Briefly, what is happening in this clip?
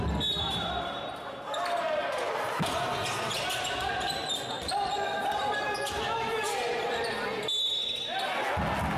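Live basketball game sound in an echoing sports hall: voices calling out over the play and a ball bouncing on the court floor.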